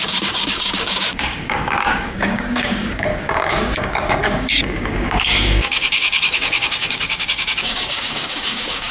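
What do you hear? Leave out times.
A sandpaper strip pulled rapidly back and forth around a turned beech chisel handle, shoe-shine style, rasping in fast regular strokes. The sanding comes in several stretches that stop and start abruptly, with scattered clicks and knocks between them.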